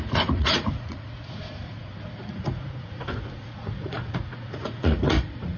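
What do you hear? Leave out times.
Cordless drill driving screws into a door closer's mounting holes. There is one longer steady run of the motor that winds down.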